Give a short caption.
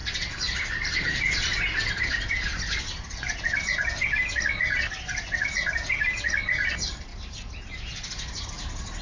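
Oriental white-eyes and sparrows calling together.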